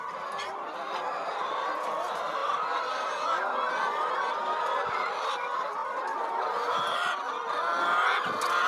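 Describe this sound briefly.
A large flock of brown laying hens clucking and calling together, many overlapping voices without a break.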